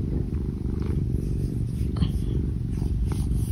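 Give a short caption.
A domestic cat purring steadily, a low continuous rumble, while being stroked on the head and neck.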